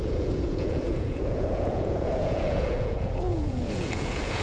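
Skis running over snow on a ski run, with a loud, steady rush of wind on the microphone; a few rising and falling scraping tones come and go around the middle.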